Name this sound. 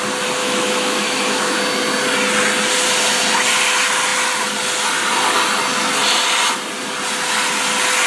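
vacuum cleaner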